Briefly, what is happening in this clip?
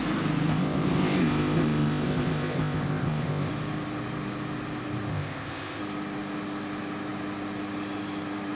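Steady background hum.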